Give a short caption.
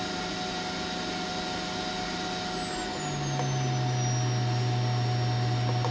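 Metcal HCT2-120 hot air station's built-in air pump running with a steady hum.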